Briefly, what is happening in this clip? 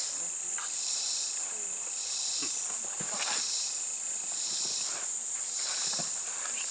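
Insects chirping.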